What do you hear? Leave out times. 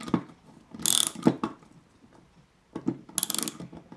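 Socket ratchet clicking in about nine short bursts as a fitting is tightened into a Villiers S10 carburettor body, each burst the pawl ratcheting on a back-swing of the handle. The fitting sits on homemade gasket-material washers meant to seal it petrol tight.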